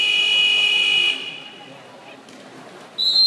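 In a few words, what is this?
buzzer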